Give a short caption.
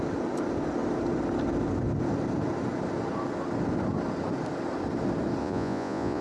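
Steady drone of aircraft engine noise, with gusts of wind rumbling on the microphone a few times.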